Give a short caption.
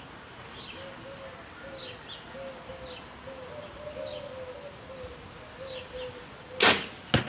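Compound bow shot off a hinge release after a long hold at full draw.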